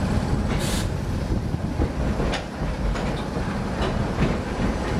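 Sóller's historic electric tram running along its street track, heard on board: a steady rumble with several sharp wheel clicks on the rails and a brief hiss about a second in.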